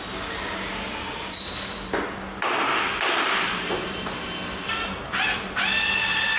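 A few sharp knocks from clamp work on wooden hull planking about one and a half to two and a half seconds in, then a cordless drill whirring in two short runs near the end, over a steady low hum.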